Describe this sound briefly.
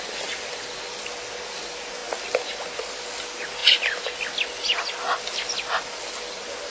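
Waterhole ambience: many short, sharp chirps and clicks scattered irregularly.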